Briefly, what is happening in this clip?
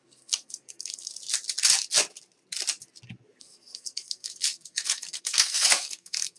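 Foil wrappers of baseball card packs crinkling and rustling in repeated short bursts as the packs are pulled from the box and handled.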